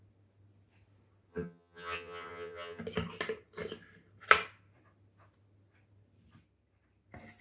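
Clinks and scrapes of a metal spoon and stainless steel bowls being handled, with a faint metallic ring during the first cluster, one sharp clink just before halfway that is the loudest, and a few more clinks near the end.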